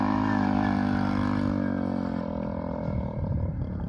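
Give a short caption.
A mini quad's small engine running as the quad drives past.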